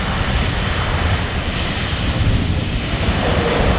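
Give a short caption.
Automatic train washer working on a Keikyu electric train: a steady rushing noise of spraying water and scrubbing brushes.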